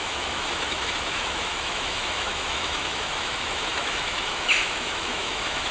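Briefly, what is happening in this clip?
A shallow river rushing over a stony bed: a steady, even rush of moving water.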